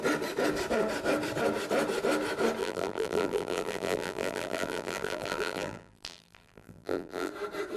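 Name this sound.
hand saw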